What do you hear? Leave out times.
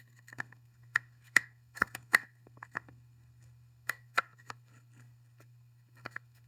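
Parts of a Tacamo Blizzard magfed paintball marker's body being handled and fitted together: a run of sharp clicks and taps.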